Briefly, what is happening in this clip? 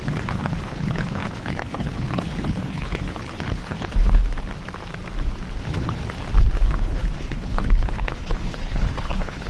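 Steady rain pattering, many fine drops merging into a continuous hiss, with an uneven low rumble underneath that swells briefly now and then.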